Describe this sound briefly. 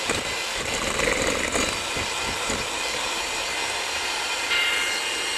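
Electric hand mixer running, its beaters whisking cake batter in a glass bowl.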